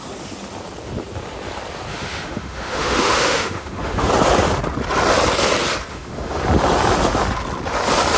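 Rushing wind noise on the microphone, swelling from about two and a half seconds in into repeated surges roughly once a second, with a couple of short knocks near the end.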